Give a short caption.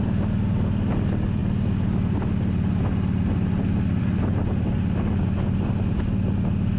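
Yamaha V Star 1300 Deluxe's V-twin engine running at a steady pace, with wind rushing over the microphone.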